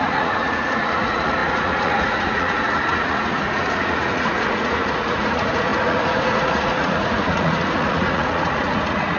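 Steady rolling rumble and rattle of an O gauge toy train running on its track, as a string of Menards Tide tank cars rolls by on die-cast metal wheels.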